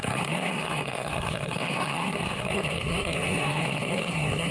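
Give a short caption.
Quarter midget race car's small single-cylinder engine running steadily at racing speed, heard up close from on board the car, with other quarter midgets running nearby on the track.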